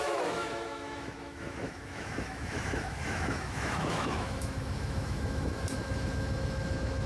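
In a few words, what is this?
train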